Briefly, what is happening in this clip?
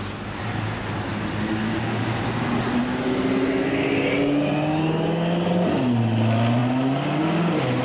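BMW M6's twin-turbo V8 breathing through a full Akrapovic exhaust with decat pipes, accelerating away hard.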